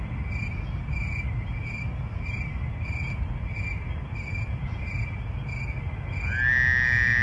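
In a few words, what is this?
cricket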